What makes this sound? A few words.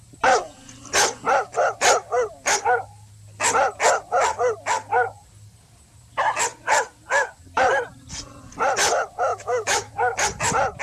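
animal roar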